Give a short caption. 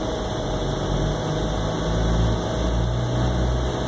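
Robotic TIG welding cell running.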